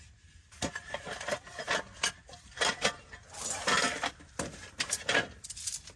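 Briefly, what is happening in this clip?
Irregular handling noise: rustling and swishing mixed with sharp clicks and clinks, as of camping gear being moved and set down.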